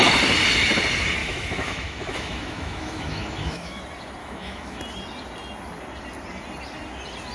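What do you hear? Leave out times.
A passenger train passing on an electrified line, its wheels running on the rails.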